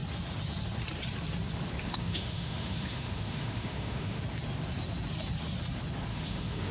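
Outdoor ambience of small birds giving short, high chirps again and again over a steady low rumble, with one sharp click about two seconds in.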